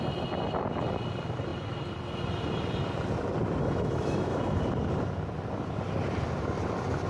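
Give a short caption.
Motorbike traffic heard from a moving motorbike on a busy city street: steady engine and road noise.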